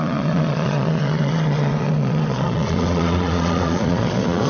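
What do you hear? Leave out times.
Twin turboprop engines of an ATR 72 airliner at takeoff power during climb-out: a loud, steady propeller drone with a high turbine whine that slowly drops in pitch.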